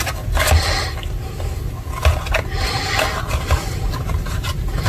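Hands handling a pink ribbon and a small paper box while tying a bow: soft rustling with a few light knocks, the loudest under a second in and about two seconds in.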